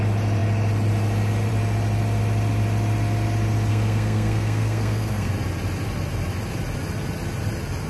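Carbureted inboard boat engine running steadily at raised throttle with a strong low hum, easing slightly in speed and loudness about five seconds in. It is in the fogging stage of winterizing, with fogging oil being sprayed into the carburetor.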